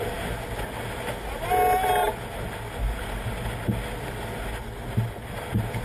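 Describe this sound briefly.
Steady rush of wind and water along a Sigma 33 yacht heeled and sailing upwind through chop, with a few short thumps as the hull meets waves.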